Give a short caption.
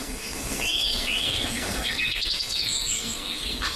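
Several small forest songbirds singing and chirping in quick, overlapping phrases.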